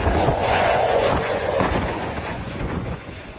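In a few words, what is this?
airplane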